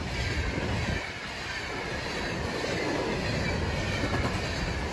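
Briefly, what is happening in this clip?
Loaded coal hopper cars of a freight train rolling past close by: a steady rumble of steel wheels on the rails, with a faint high wheel squeal over it.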